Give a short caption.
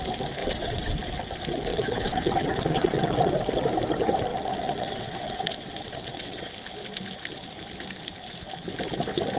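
Muffled water noise picked up by a camera underwater: a steady wash with a few faint ticks.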